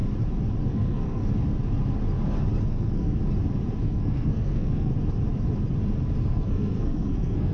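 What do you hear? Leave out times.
Steady low road and engine rumble of a car driving along a highway, picked up by a dashcam in the cabin.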